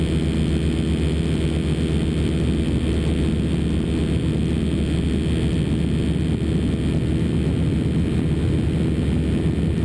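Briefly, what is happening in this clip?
Small two-stroke engine and propeller of a powered paraglider running steadily at constant throttle in flight, loud and unbroken.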